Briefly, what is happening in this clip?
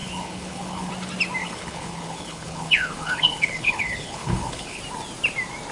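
Several small birds chirping and twittering continuously in short, quick calls.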